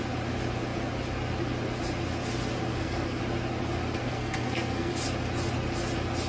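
Steady low hum of a running electric fan, with a few short scrapes of a Blue Shave Club cartridge razor drawn across a lathered scalp.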